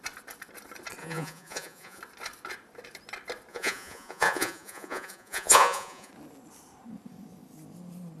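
Socket ratchet clicking rapidly as it backs out a rusted muffler bolt on a lawn mower engine, then two sharp metallic knocks as the steel muffler comes off and is set down, the second the loudest.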